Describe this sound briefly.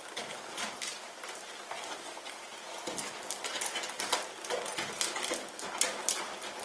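A horse walking in deep sand footing: a faint, irregular run of hoofbeats.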